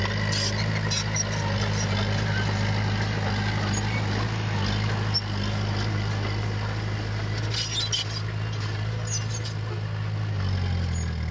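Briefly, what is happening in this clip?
Bulldozer's diesel engine running steadily with metallic rattling throughout.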